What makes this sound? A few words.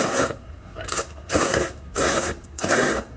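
noodle slurping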